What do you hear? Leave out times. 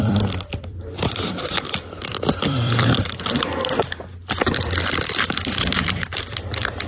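Pokémon trading cards handled and flipped through by hand.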